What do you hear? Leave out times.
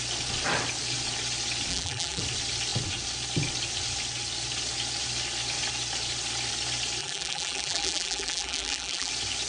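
Chicken pieces frying in a skillet under a glass lid, a steady loud sizzle.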